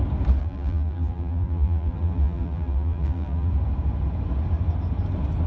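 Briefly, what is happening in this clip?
Airbus A380 with Engine Alliance GP7200 engines taxiing, heard from inside the cabin: a steady low rumble from the engines at taxi power and the airframe rolling.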